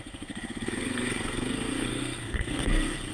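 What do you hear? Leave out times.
A 2013 Yamaha XT250's air-cooled single-cylinder engine idles, with a couple of sharp knocks.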